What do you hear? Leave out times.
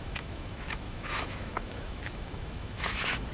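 Pages of a hardcover book being leafed through: faint paper ticks and rustles.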